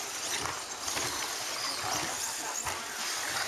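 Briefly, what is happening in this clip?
Several electric RC off-road trucks racing, their motors whining high and gliding up and down in pitch as they speed up and slow down.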